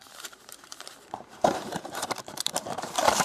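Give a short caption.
Foil-wrapped trading card packs crinkling and rustling as they are pulled from a cardboard hobby box and stacked, with some tearing of the box's cardboard. The noise comes in irregular bursts.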